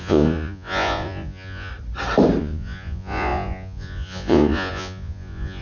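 A man breathing hard through a set of push-ups: short, sharp breaths in and out, about every second or two, the strongest about half a second, two and four seconds in.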